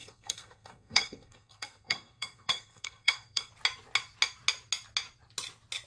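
Metal chopsticks clicking and scraping against the bowl as the jjajang noodles are stirred and mixed, a quick even run of clicks about three a second.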